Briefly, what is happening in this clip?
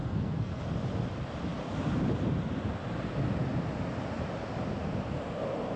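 Caspian Sea surf breaking and washing up a flat sandy beach, a steady rushing of waves with wind buffeting the microphone.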